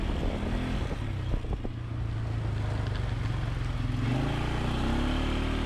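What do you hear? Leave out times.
Polaris ATV engine running under throttle on a dirt trail. Its note climbs and holds.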